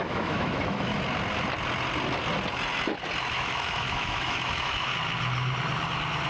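Ford plow truck running as it drives past pushing snow, with its plow blade scraping through the snow on the pavement. A sharp click comes about two and a half seconds in, and a steadier low engine note comes in about five seconds in.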